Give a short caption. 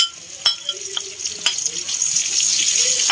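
Sliced onions, garlic and pork sizzling in hot oil in a metal wok while being sautéed.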